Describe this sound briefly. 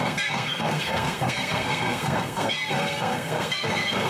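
Narrow-gauge steam locomotive hissing steam, with a rapid, irregular run of clanks and knocks and a few thin, steady high tones over it.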